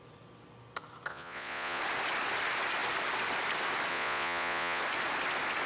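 Audience applause: a couple of lone claps about half a second in, then the crowd breaks into steady, dense clapping.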